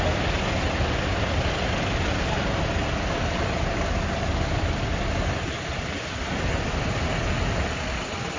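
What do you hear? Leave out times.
Several farm tractors' diesel engines idling close by, a steady low rumble with a bit of noise, over the general hubbub of people.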